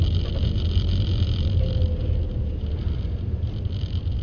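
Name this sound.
car engine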